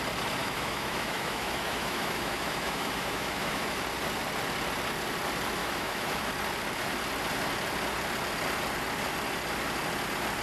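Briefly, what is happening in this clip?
Fire truck's diesel engine running steadily at the fireground, with a constant hiss over a low, even throb.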